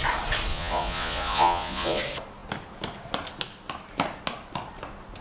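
Water rushing hard from a garden hose at an outdoor tap, cutting off suddenly about two and a half seconds in. After it, a scatter of short, sharp clicks and taps.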